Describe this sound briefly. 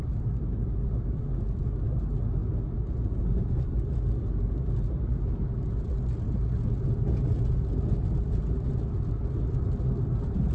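Steady low rumble of a car driving, heard from inside the cabin: engine and tyre noise on wet pavement.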